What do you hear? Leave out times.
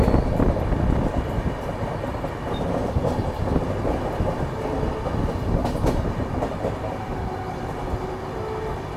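Double-decker express train running at speed, heard from its open doorway: a steady rumble of wheels on rail with scattered sharp clicks as the wheels cross rail joints.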